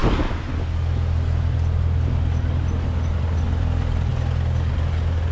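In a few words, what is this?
traffic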